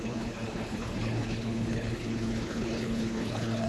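Subway train standing at the platform, its onboard equipment giving off a steady low hum.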